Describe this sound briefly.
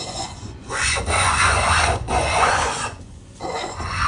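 A tiny Japanese block plane shaving Australian ironbark, taking fine curled shavings. Each stroke makes a scraping hiss: a few long strokes.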